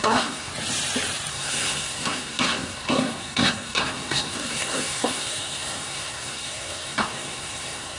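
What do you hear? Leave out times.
Stir-frying in a wok: food sizzling steadily in hot oil while a metal spatula scrapes and knocks against the wok.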